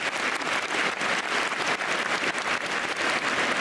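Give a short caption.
Large stadium crowd applauding.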